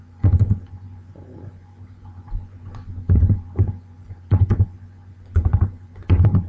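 Computer keyboard typing in short bursts of keystrokes separated by pauses, over a low steady hum.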